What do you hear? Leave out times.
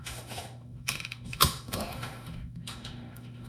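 Ratchet of a phone-scope adapter being tightened onto a rifle scope's eyepiece: scattered small clicks and handling sounds.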